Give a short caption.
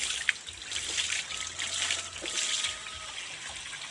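Water trickling and splashing from the mouth of a PVC pipe while cloth baby nappies are hand-scrubbed under the flow, with irregular wet splashes and slaps.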